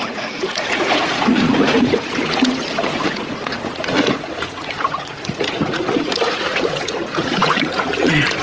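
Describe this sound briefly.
Sea water lapping and sloshing against shoreline rocks.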